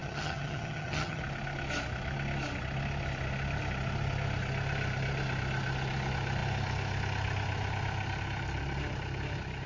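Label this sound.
tractor engine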